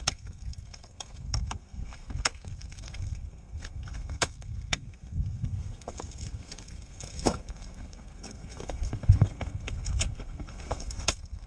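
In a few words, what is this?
ice axe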